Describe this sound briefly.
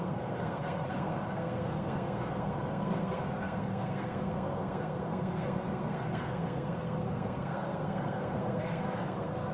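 Steady drone of a ship's machinery under way, mixed with the rush of wind and breaking waves in a rough sea.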